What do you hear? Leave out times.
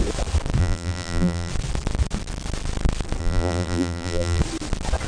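Saturn's radio and plasma waves converted into sound: loud crackling static over a low rumble, with a few brief chirps.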